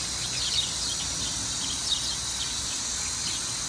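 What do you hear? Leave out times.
Outdoor ambience: scattered short, high chirps come and go over a steady low hum and hiss.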